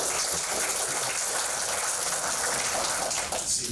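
Audience applauding steadily, dying away near the end.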